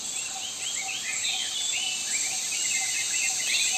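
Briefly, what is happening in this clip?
Forest bird chorus: many short chirping and whistled calls from several birds, over a steady buzzing of insects.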